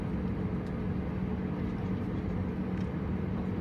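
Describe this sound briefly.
Airbus A320 cabin noise on approach, heard from a window seat over the wing.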